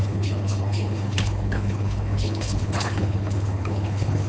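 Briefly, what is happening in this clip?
Plastic blister packs and cardboard cards clicking and rustling as they are handled on a wire peg rack, a few sharp clicks at irregular moments, over a steady low hum.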